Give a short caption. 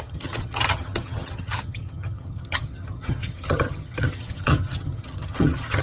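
Plastic cling film crinkling and rustling in irregular bursts as it is pulled from the roll and pressed tightly around a whole raw fish, with a few dull knocks mixed in.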